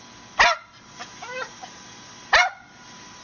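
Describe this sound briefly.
Rat terrier barking at a squirrel up a tree.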